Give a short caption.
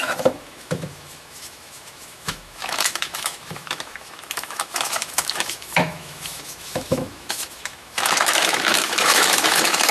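Clear plastic bags crinkling as they are handled.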